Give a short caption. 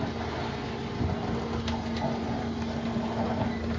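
Steady mechanical hum of a motor running, with several held tones, over a wash of wind and water noise and a few faint clicks.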